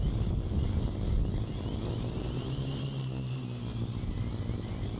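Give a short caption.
Homemade quadcopter's four electric motors and propellers buzzing steadily in flight, heard from a phone strapped to its frame.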